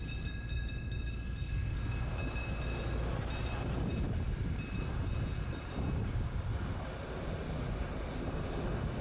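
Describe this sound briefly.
Wind rushing over the camera microphone and a motorcycle engine running at riding speed.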